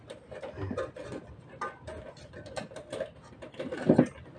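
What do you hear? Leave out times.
Clicks, taps and knocks of a plastic 3-way wall switch and its wires being pushed into a metal electrical box and seated on its mounting plate.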